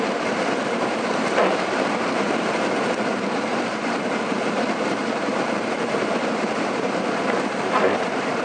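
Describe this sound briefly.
Vehicle driving on a wet highway, heard from inside: steady road and tyre noise.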